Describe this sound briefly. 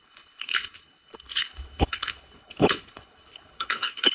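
Irregular crisp crackles, crunches and clicks as frozen slime cubes are pushed out of a plastic ice cube tray.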